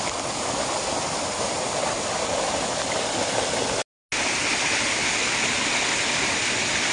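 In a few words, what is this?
waterfall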